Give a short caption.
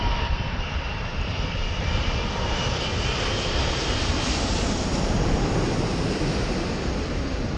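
Airbus A380's four jet engines passing low overhead on final approach.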